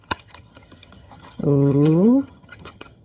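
A cardboard advent calendar door being pried open and a small foil-covered box pulled out: a couple of sharp paper snaps near the start, then faint handling of the card. A short drawn-out "oh" about one and a half seconds in.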